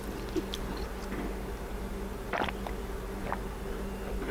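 A steady low electrical hum with a few small clicks, and a short knock about two and a half seconds in, as a clear drinking jar of water is handled and sipped from.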